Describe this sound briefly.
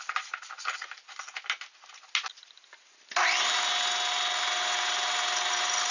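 Metal castings handled and set down on a workbench.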